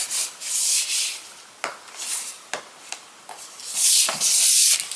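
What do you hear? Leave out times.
Handling noise of a large framed poster being lifted, stood up and tipped over on a shaggy rug: soft rubbing and sliding swishes with small clicks and knocks.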